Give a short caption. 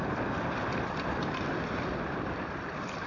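Strong wind buffeting the microphone over choppy water lapping and splashing against a kayak hull.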